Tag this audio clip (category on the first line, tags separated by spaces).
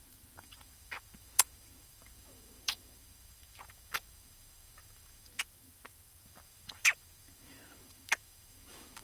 Sound effects > Human sounds and actions
Erotic Popsicle